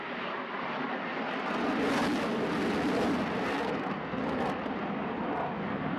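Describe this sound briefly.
Eurofighter Typhoon's twin EJ200 turbofan jet engines at high power in afterburner during a display pass.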